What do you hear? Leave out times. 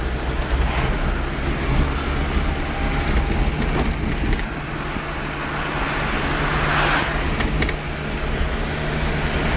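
Fiat Panda's engine and tyre noise heard from inside the cabin while driving at town speed, a steady low hum.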